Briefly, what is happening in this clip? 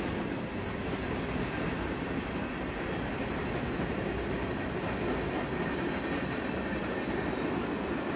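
Norfolk Southern freight train of tank cars and covered hoppers rolling past close by: the steady, loud rumble and clatter of steel wheels on the rails, car after car.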